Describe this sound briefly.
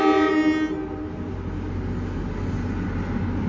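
NJ Transit Atlantic City Line push-pull train passing.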